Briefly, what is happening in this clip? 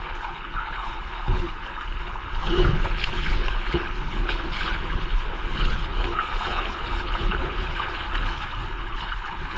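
Kayak paddle strokes splashing and river water rushing and lapping around the hull, with a few louder splashes, over a low rumble of wind on the microphone.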